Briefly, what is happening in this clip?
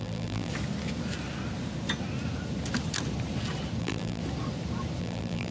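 Steady low wind noise on the microphone.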